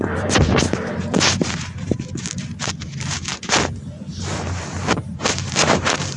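Pug sniffing and snuffling in short, irregular bursts, its nose down against the bedspread.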